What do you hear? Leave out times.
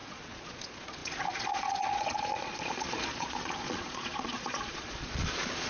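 A liquid is poured in a thin stream into a drinking glass.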